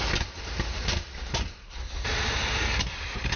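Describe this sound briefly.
An old bread truck's 350 V8 runs rough with its engine cover off.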